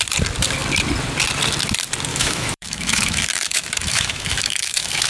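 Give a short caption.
Brittle dried tofu-skin (yuba) sheets cracking and crunching as they are snapped apart by hand, in quick irregular snaps with short pauses.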